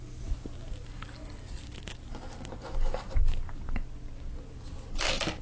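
Handling of a model airliner on a desk: small clicks and taps as parts are fitted, a low thump about three seconds in as the model is set down, and a short rustle near the end.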